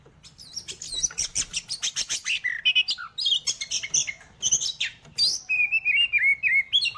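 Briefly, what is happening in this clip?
Caged oriental magpie-robin (kacer) singing loudly in rapid, varied, high-pitched phrases.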